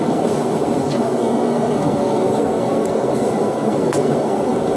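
Cabin noise of an L0 series maglev car rolling slowly on its rubber-tyred support wheels after coming down from levitation: a steady low rumble heard inside the car. There is a single sharp click about four seconds in.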